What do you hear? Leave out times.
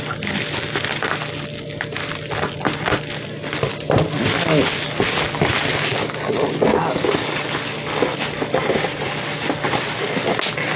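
Bubble wrap and packing material being handled and pulled out of a cardboard box, crinkling and rustling with many small sharp crackles.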